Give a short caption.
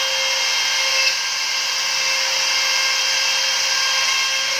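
CNC router's spindle motor running with a steady high whine while its bit engraves lettering into a wood sheet.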